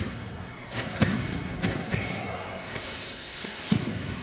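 Repeated thumps of feet landing on a trampoline bed, about one landing a second, in a large sports hall.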